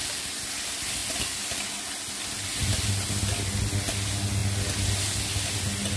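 Star fruit and tomato pieces sizzling in hot mustard oil in a steel kadai as they are stirred with a metal spatula. A low steady hum comes in about halfway.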